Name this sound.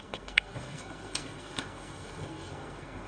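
door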